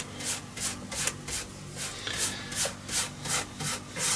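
A paintbrush scrubbing linseed oil into bare wood, back-and-forth strokes of about three a second.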